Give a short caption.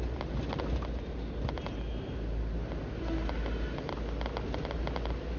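A truck's engine runs steadily at road speed, heard from inside the cab as a low drone. Frequent small rattles and knocks from the cab and the road run through it.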